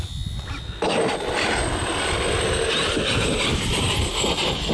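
Traxxas X-Maxx brushless RC monster truck taking off across dry grass. Its motor and tyres start suddenly about half a second in and keep running.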